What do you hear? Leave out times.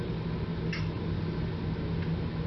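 A few light, scattered clicks and taps from hand work on RV window trim and its fasteners, over a steady low hum.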